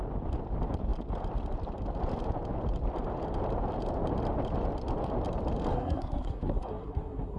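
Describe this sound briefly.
Mountain bike descending a rough dirt track: tyre rumble and the bike's rattles and knocks over the ground, mixed with wind buffeting the action camera's microphone.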